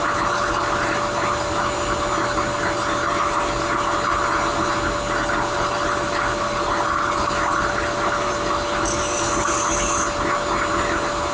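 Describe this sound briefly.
Drill press spinning a sanding drum with a steady motor hum, while a briar pipe bowl is pressed against the drum, making a rough sanding sound that swells and eases as the wood is worked.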